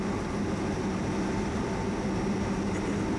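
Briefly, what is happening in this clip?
Boeing 757-200's jet engines running at idle, heard inside the cabin while the airliner taxis.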